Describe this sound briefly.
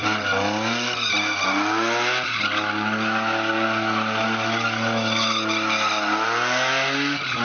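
BMW engine revved hard and repeatedly.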